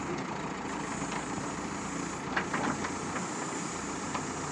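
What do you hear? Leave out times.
Backhoe loader's diesel engine running steadily while the backhoe arm digs a shallow trench, with a few short sharp clanks from the bucket and arm scattered through.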